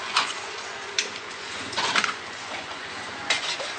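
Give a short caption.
Eggs frying in hot oil in a steel wok.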